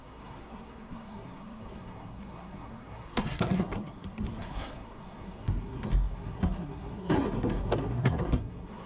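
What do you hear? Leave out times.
Commercial kitchen work sounds: a steady hum of kitchen equipment under sharp knocks and clatter from handling dough tubs and opening a fridge.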